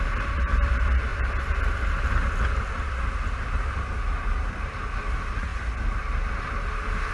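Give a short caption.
Honda Silverwing 600 maxi-scooter's parallel-twin engine droning steadily while cruising, under a heavy low rumble of wind on the camera microphone.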